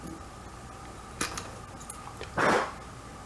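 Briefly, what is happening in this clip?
Pin vise turned by hand, drilling a small wire-gauge bit into a plastic locomotive chassis, giving faint irregular ticks as the bit cuts.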